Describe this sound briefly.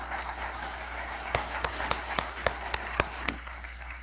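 Congregation applauding to welcome a speaker.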